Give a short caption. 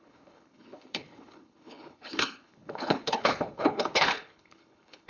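Screwdriver and small metal parts of a bench-top circular-saw-blade sharpener clinking and scraping as its clamp knob assembly and fittings are unscrewed and lifted off: irregular clicks and short scrapes.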